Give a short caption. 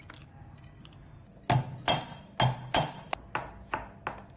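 Knife chopping a red chili on a bamboo cutting board.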